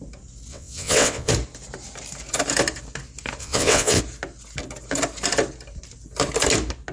Sound effects > Other mechanisms, engines, machines
Slide projector changes.